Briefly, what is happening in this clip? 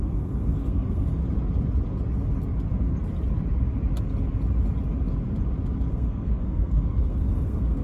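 Steady road and engine rumble of a truck driving on the highway.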